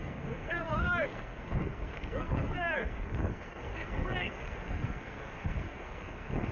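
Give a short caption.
Water rushing and slapping against a canoe's hull as it is paddled through choppy river water.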